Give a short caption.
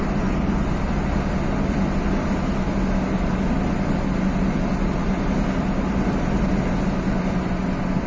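Car driving at a steady speed, its engine and tyre noise heard from inside the cabin as a steady low drone.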